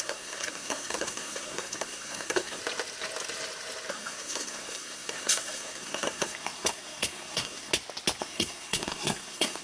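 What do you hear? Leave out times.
Light scattered pattering and taps.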